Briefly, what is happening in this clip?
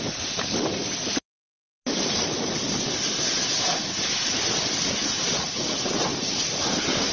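Steam tank locomotive hissing steam as it moves off, the sound slowly fading as it draws away.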